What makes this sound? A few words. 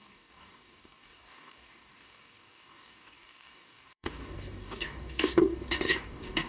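stirring pot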